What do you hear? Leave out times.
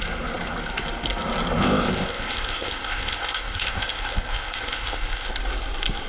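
Underwater ambience heard through a submerged camera: a steady low rumble of water with many scattered sharp clicks and crackles.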